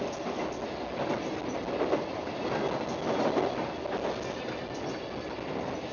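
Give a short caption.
Argo Parahyangan passenger train running at speed, heard from inside the coach: a steady rumble of wheels on rail with a few scattered sharp clicks.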